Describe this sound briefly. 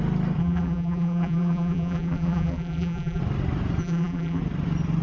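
An engine running steadily without revving: a low, even drone.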